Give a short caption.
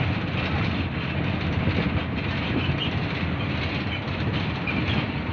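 Steady road noise of a vehicle driving along a paved road, heard from inside through the open side window: a continuous rumble of tyres and engine with rushing air.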